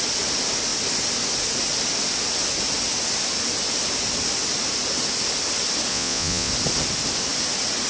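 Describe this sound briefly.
Waterfall carrying a lot of water, plunging onto rocks close by.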